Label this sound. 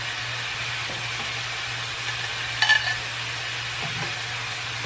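frying pan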